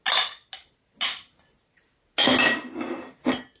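A metal spoon and ceramic bowls clinking as macapuno is scooped out of one bowl into another: a few sharp separate clinks in the first second or so, a busier run of clinks and scraping around two and a half seconds in, and one last clink just before the end.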